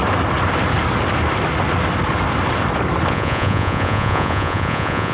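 Steady rushing outdoor noise, wind-like, with a low rumble underneath.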